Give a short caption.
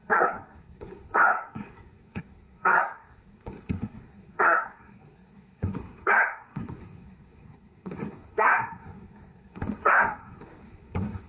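A small fluffy puppy barking.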